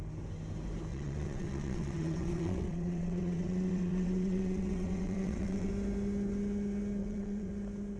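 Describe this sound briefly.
Racing kart's two-stroke engine heard onboard at speed, its pitch climbing slowly along the straights and dropping for the corners.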